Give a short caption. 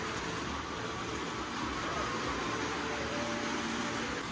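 Engines of small stunt cars and a motorcycle driving round and round the wooden wall of a well-of-death drum, a steady unbroken din.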